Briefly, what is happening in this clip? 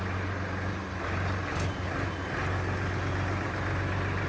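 Tractor's diesel engine running steadily under way, a low, even hum.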